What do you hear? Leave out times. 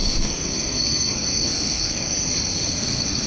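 Crickets chirping steadily as a night-time ambience.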